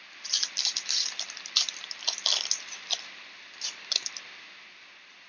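Crackly rustling and crinkling from a pack of Topps baseball cards and its wrapper being handled. It comes in irregular bursts for about four seconds and then stops.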